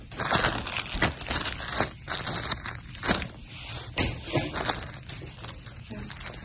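Plastic packaging crinkling as an anti-static bag and bubble wrap are handled: short, irregular rustles.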